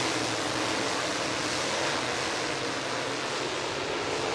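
A full field of dirt late model race cars' V8 engines racing past together, blending into one loud, steady, dense wall of engine noise.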